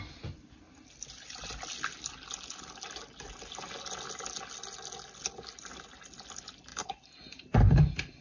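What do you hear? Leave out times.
Hot water poured into a glass bowl of palm nut paste.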